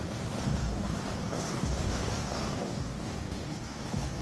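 Steady, loud hubbub of a large street crowd, with low rumbling from wind on the microphone.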